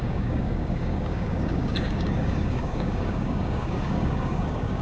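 A car driving slowly through deep floodwater, heard from inside the cabin as a steady low rumble, with a couple of faint clicks near the start and about one and a half seconds in.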